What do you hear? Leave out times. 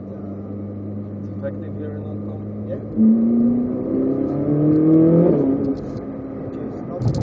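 Ferrari 458 Italia's V8 engine running at a steady speed.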